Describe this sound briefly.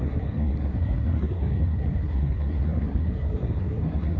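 Running noise of a Kyushu Shinkansen N700-series train heard inside the passenger car.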